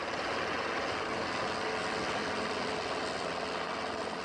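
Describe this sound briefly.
Small Robinson piston helicopter hovering, its engine and main rotor running steadily.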